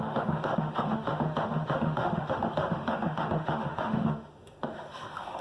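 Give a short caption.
Long-handled spoon beating a foamy homemade liquid laundry soap mixture fast in a plastic bowl.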